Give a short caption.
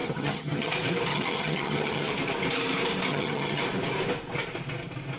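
Plastic salad spinner whirring and rattling at the kitchen sink.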